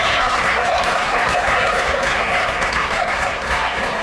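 Audience applauding, with many hand claps, mixed with laughter.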